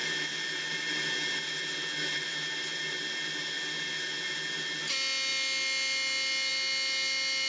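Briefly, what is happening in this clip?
Spray booth running while a finish is sprayed with a spray gun: a loud steady hiss of air with a whining, many-toned machine drone.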